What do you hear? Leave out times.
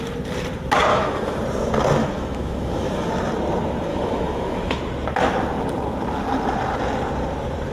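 Skateboard wheels rolling over pavement, broken by a series of sharp clacks and slaps as the board is popped and lands.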